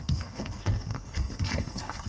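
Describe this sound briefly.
Two livestock guardian dogs, an Anatolian shepherd and a Great Pyrenees, play-wrestling on a wooden subfloor, their paws thumping and scuffling in quick irregular knocks.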